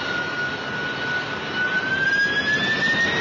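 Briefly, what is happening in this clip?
Boeing 747 jet engines running at high power on the takeoff roll, with a loud rushing noise.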